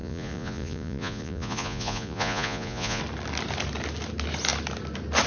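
Packaging crinkling and rustling as items are rummaged out of a cardboard box: irregular crackles, with two sharper ones about four and a half seconds in.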